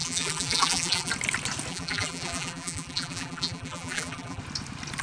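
Coconut milk trickling through a plastic strainer into a steel bowl as handfuls of wet grated coconut are squeezed and kneaded by hand, with small wet crackles and clicks. The trickle is a little louder in the first couple of seconds.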